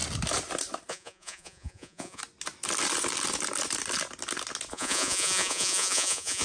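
A sealed foil blind-box bag crinkling loudly as it is handled, starting about two and a half seconds in. Before that come quieter clicks and rustles of the cardboard box it came out of.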